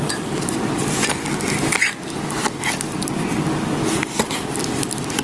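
Metal spoon stirring thick batter in a mug, scraping and clinking against its sides in a scatter of light clicks.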